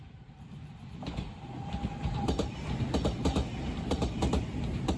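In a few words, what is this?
electric train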